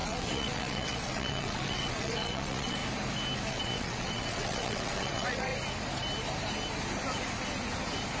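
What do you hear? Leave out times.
Fire truck engine running steadily at the fire scene, with a steady run of short, high, evenly spaced beeps throughout.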